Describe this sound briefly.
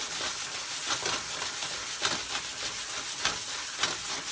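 Chicken breast and chopped kale sizzling in oil in a frying pan, a steady hiss with scattered sharp pops and knocks.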